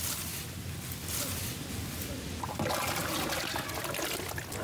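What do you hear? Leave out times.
Hands rustling through dry long-grain rice in a steel pot.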